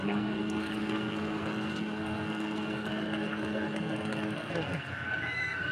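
Electric hot water dispenser's pump motor running with a steady hum for about four seconds, then cutting off, as it dispenses water.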